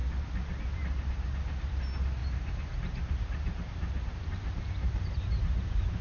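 GWR Modified Hall 4-6-0 steam locomotive working a passenger train towards the listener, heard from a distance as a steady low rumble of exhaust and running gear.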